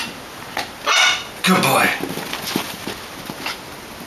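A Prague Ratter puppy gives two short, sharp barks on the "speak" command, about a second in and again half a second later.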